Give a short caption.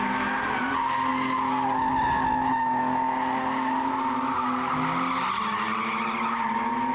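BMW E36 coupe drifting in circles: the engine revs up and down over and over while the rear tyres squeal without a break.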